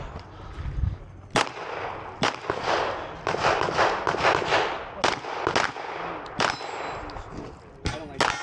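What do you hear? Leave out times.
Canik Rival 9mm pistol firing a string of shots in uneven groups, fired close to the microphone.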